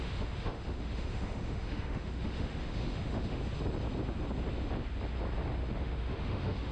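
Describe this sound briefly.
Strong wind buffeting the microphone on the open deck of a moving tour boat, a steady rumble throughout, with the rush of the boat's wake and engine beneath it.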